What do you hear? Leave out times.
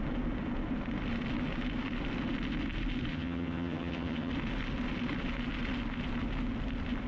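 Steady rush of wind buffeting the camera microphone, with rolling rumble, while riding a mountain bike.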